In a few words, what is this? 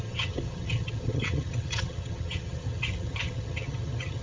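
prairie dog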